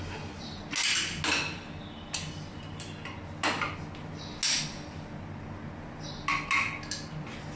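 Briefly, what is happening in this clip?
Irregular metallic clicks and clinks of a spanner and hands on a chrome shower mixer as it is tightened onto its wall connectors, some strikes ringing briefly.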